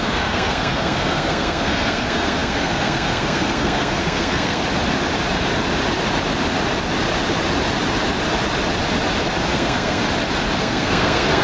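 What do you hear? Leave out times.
Whitewater of a mountain river rushing over boulder rapids: a steady, even rushing noise.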